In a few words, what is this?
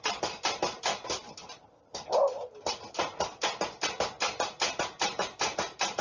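power hammer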